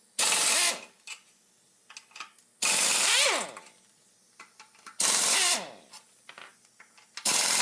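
Cordless power tool with a 12 mm socket spinning out four bolts from an engine's gearbox housing, one after another: four short bursts of a couple of seconds apart, each falling in pitch as it stops.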